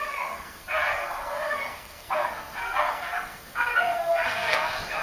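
Beagles baying in a string of long, drawn-out calls, each about a second long. This is the hounds giving tongue as they run a rabbit's scent.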